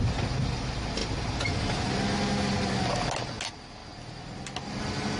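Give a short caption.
Car engine running while its tyre rolls over a plastic toy concrete mixer truck, with scattered sharp cracks and snaps as the plastic gives.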